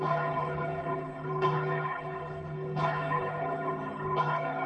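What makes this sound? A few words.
church bell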